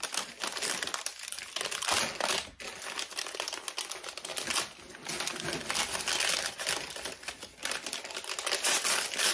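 Small kraft-paper gift bag being crinkled and torn open by hand: an irregular crackling rustle, with louder bursts about one and a half seconds in and near the end. The package is hard to open.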